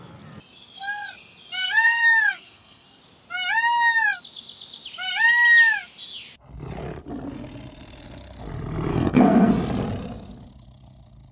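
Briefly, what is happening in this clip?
A series of animal calls in several distinct parts.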